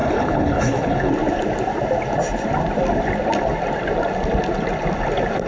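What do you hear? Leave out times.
Muffled underwater water noise picked up through a camera's waterproof housing, with scattered sharp clicks.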